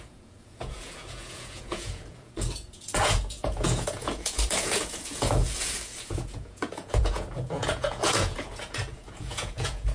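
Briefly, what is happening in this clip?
Plastic shrink wrap crinkling and tearing as a sealed retail box of trading cards is unwrapped and opened. Cardboard is handled with scrapes and light knocks.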